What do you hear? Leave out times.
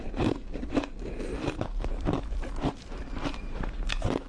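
A person biting and chewing mouthfuls of shaved ice mixed with hard ice chunks: a dense, continuous run of sharp crunches and crackles.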